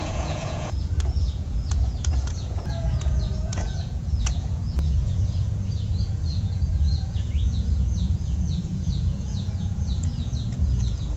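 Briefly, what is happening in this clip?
Small birds chirping repeatedly over a steady low outdoor rumble.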